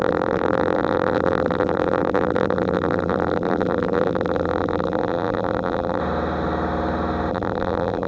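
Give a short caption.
Single-engine light aircraft's piston engine and propeller droning steadily in flight.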